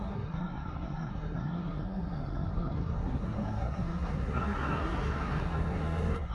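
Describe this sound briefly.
Street traffic.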